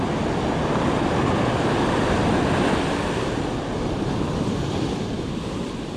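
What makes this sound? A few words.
ocean waves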